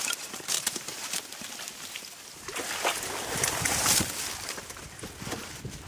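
Dry reeds and grass rustling and crackling as someone pushes through them on foot, with irregular crunching footsteps.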